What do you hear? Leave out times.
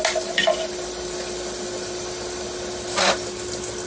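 Plastic humidifier parts knocking and clattering in a kitchen sink as they are washed and handled.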